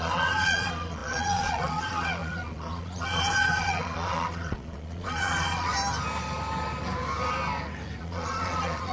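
A flock of domestic geese honking, many calls overlapping in a near-constant clamour, with the loudest calls coming in bunches about half a second in and again about three and a half seconds in.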